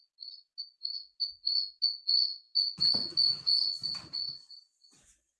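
A high, even chirp repeating about three times a second, like a cricket, swelling and then fading out about five seconds in. Faint muffled low noise sits underneath in the second half.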